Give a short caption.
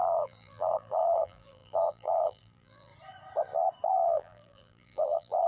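Spotted dove cooing close by: runs of short, low coos, several notes to a run.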